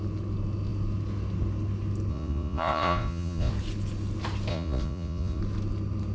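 A stainless steel pot lid set down on the countertop with a short ringing metal clatter about two and a half seconds in, followed by a few light clinks of a spoon in a frying pan.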